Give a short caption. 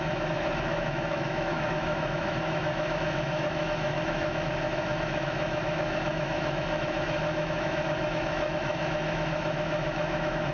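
Race car engine pulling at a steady high speed, one unchanging drone with no shifts or revving, mixed with road and wind noise inside the stripped-out cockpit.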